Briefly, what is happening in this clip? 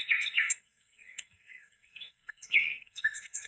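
Songbirds chirping.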